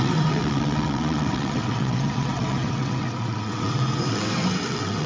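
GAZ-66 off-road truck's engine working hard under load as the truck tries to climb out of a muddy water pit. The engine note steps up about half a second in, then dips and rises again between three and a half and four and a half seconds in.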